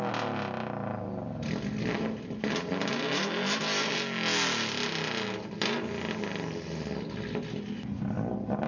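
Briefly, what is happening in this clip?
Straight-piped Subaru WRX and built Subaru STI turbocharged flat-four engines revving hard in turn, the pitch climbing and dropping again and again, very loud.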